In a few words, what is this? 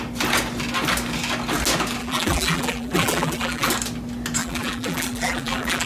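trampoline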